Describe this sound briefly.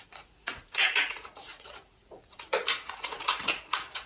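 A TDK A73 boombox being handled on a table: irregular knocks, bumps and scraping as it is lifted, turned over and set down.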